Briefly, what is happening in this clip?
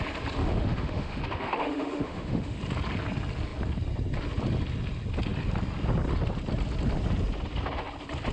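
Mountain bike running fast down a dirt downhill trail: steady rumble of wind buffeting the microphone and tyres rolling on dirt, with frequent knocks and rattles from the bike over bumps.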